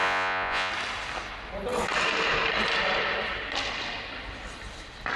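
Ice hockey sticks cracking against pucks in an ice arena, three sharp shots each followed by a long echo that dies away over a couple of seconds.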